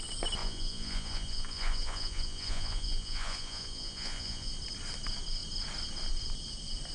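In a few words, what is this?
insects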